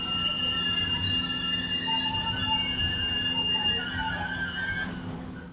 Soundscapes > Urban
The sound of an MBTA Green Line train in downtown Boston screeching as it rounds a corner.
MBTA, subway